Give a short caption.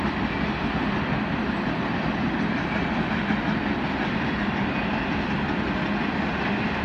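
Freight train of tank cars rolling past, a steady rumble of steel wheels on rail with some clickety-clack from the rail joints.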